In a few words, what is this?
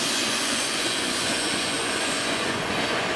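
passenger train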